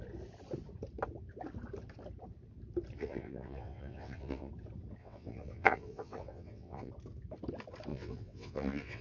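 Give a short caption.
Steady low rumble of wind and water around a wooden fishing boat, with scattered light knocks and clicks as fishing line and a hook are handled against the hull.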